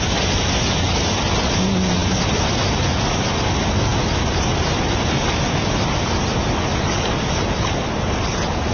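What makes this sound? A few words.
creek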